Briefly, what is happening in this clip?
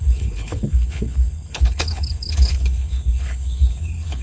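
Cloth rubbing and wiping over a motorcycle's plastic body panels, with scattered light knocks and handling noise over a low, uneven rumble on the microphone.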